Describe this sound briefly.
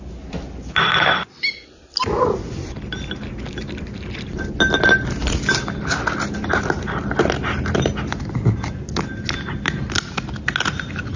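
Cats eating close up: wet chewing and licking, many small irregular clicks, with occasional clinks against a ceramic plate.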